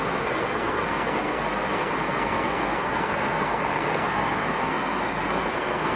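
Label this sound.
train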